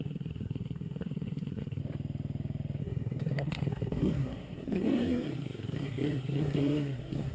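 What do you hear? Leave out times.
KTM enduro motorcycle engine running at steady low revs.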